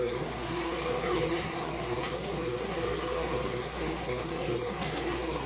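Aquarium air stone bubbling faintly over a steady electrical hum from the tank's equipment, with a few light ticks.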